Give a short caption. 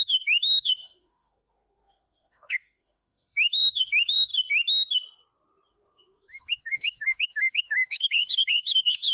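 Sooty-headed bulbul (kutilang) singing loudly: bouts of quick, bright chattering phrases.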